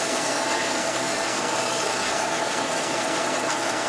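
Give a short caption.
Tractor engine running steadily under load with the mower working, heard from inside the cab: a constant loud mechanical din with a steady whine and rattling.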